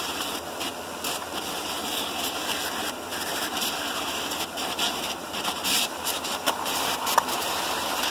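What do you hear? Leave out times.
Bench buffer running with a cloth buffing wheel charged with carnauba wax, a briar pipe bowl pressed against it: a steady rushing noise with irregular scuffs.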